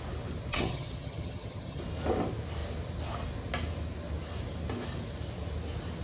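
Wooden spoon stirring laccha semai vermicelli with sugar in a nonstick frying pan: soft scrapes through the dry strands, with two sharp knocks against the pan, about half a second in and again about three seconds later.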